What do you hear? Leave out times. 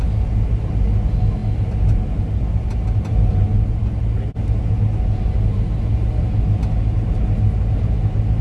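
Gleaner S77 Super Seven combine running under load as it picks up swathed oats.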